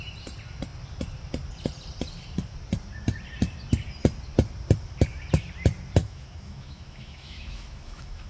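A mallet hammering a tent stake into the ground: a quick, regular run of about twenty strikes, about three a second, getting louder through the run and stopping about two-thirds of the way in.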